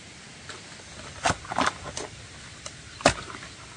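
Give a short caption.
Irregular sharp clicks and knocks over a faint steady hiss.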